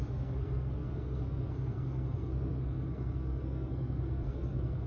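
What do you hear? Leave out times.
KiHa 40 diesel railcar's engine heard from inside the car as the train pulls away.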